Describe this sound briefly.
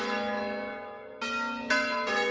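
Three church bells cast by Cavadini of Verona, swung full circle on the Veronese system in festive 'a distesa' ringing that calls to Sunday Mass.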